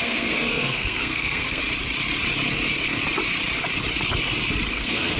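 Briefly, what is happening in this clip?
Dirt bike engine running.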